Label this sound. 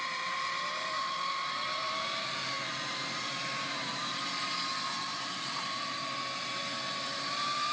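electric motor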